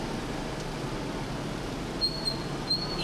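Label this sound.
traffic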